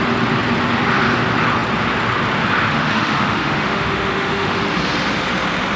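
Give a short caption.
VW T5 camper van driving on the motorway.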